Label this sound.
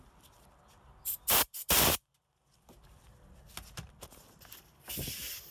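air blow gun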